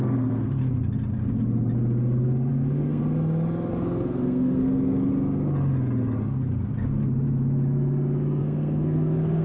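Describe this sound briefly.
Mazda RX-7 FD's engine heard from inside the cabin, pulling hard under acceleration: its pitch climbs, drops back at each gear change (several times), and climbs again.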